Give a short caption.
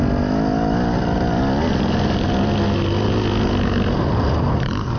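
Several motocross bikes racing, their engines revving up and down and shifting through the gears, the pitch rising and falling throughout.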